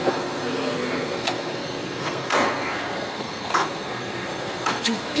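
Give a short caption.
Forklift running while being manoeuvred, its drive and mast hydraulics giving a steady hiss with a faint whine that comes and goes, and a few sharp clunks and knocks.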